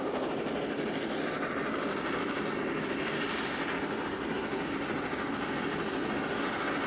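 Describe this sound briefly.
National Railways of Zimbabwe 14A class Beyer Garratt steam locomotive working hard at the head of a mixed freight. Its exhaust beats grow steadily louder as it approaches.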